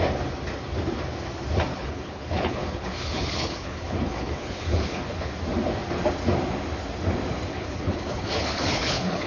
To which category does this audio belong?
Soundscapes > Urban